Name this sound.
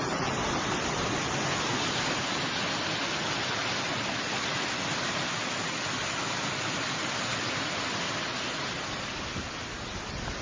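stream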